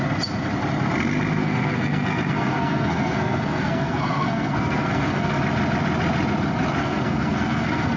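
Mercedes-Benz Unimog's diesel engine running steadily at low speed as the truck wades through a river, with water washing around its wheels. A single sharp click about half a second in.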